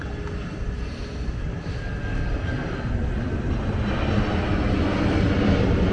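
Kawasaki C-2 military transport jet flying low overhead in a flyover, its engine rumble growing louder from about three and a half seconds in as it approaches.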